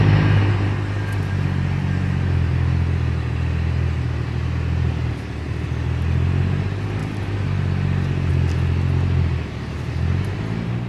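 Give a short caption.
A motor or engine runs steadily with a low hum.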